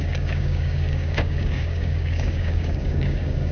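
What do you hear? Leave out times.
Fishing boat's engine running with a steady low drone, and a few short knocks and clicks as wire fish traps are handled at the rail.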